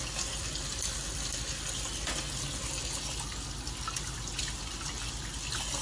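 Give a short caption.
Kitchen tap running into a stainless steel bowl of parboiled beef chunks in the sink, rinsing the meat clean of boiled blood and scum.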